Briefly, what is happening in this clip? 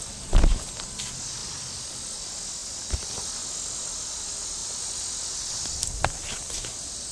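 Steady high insect buzz from the trees, broken by handling noise on the phone.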